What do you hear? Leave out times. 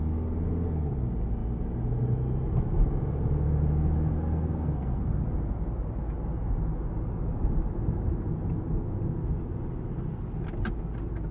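Cabin noise inside a 2016 Renault Espace driving at town speed: a steady low engine and road rumble.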